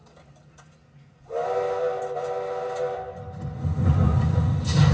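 A steam locomotive's whistle blows one steady chord for about two seconds, then a low rumble of the train getting under way, with a loud burst of steam hiss near the end.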